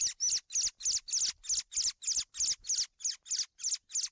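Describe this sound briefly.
Thrush (zorzal) call used as a hunting lure.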